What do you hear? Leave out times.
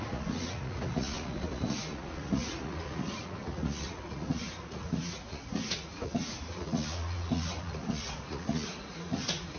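Pneumatic power-steering rig working.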